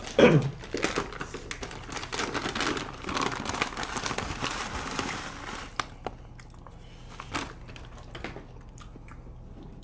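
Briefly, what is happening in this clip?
Crumbled seasoned laver (gim flakes) being shaken out of a packet into a bowl of rice.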